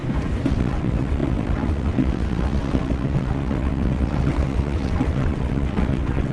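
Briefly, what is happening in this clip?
Steam train wheels clattering rhythmically over the rail joints under a steady rumble, heard from inside a passenger car.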